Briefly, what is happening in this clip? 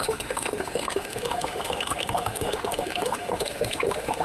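Water pouring steadily from the outlet pipe of a small homemade electric water pump and splashing into a shallow puddle, with a faint steady hum underneath.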